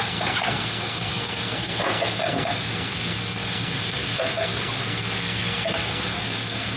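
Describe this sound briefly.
Yakisoba noodles sizzling on a flat-top steel teppan griddle, with metal spatulas clacking and scraping against the steel as the noodles are turned and pressed.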